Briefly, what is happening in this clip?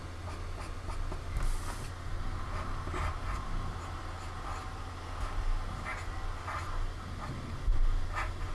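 Ink pen scratching on drawing paper in short strokes, with the sheet now and then slid and turned on the desk. A steady low electrical hum runs underneath.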